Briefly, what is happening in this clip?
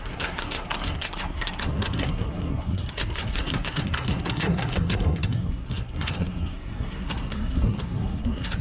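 A hand ratchet clicking in quick runs of strokes, in several bursts, over a steady low rumble.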